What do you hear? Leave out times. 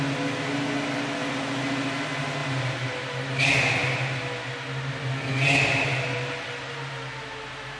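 350 cubic inch Chevrolet small-block V8 idling steadily, with five quick blips of the throttle.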